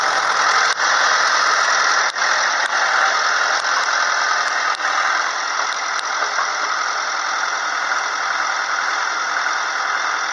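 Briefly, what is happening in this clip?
Old Komatsu hydraulic excavator's diesel engine running under load while the boom works.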